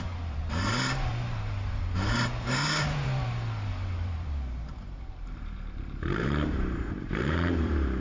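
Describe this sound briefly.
BMW 320 exhaust with the centre silencer deleted and a cutout valve fitted, revved from idle in short throttle blips.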